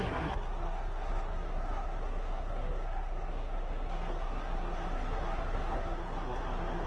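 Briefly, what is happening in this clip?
A diesel truck engine idling steadily, a continuous low running noise.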